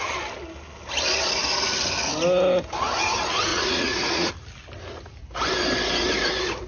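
Electric motors and gearboxes of 1/10-scale RC rock crawlers whining in stop-and-start bursts as they climb, the pitch rising and falling with the throttle.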